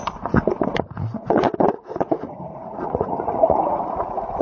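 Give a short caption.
Scuba diver breathing through a regulator underwater.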